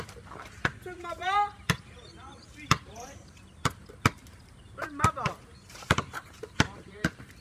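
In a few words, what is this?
basketball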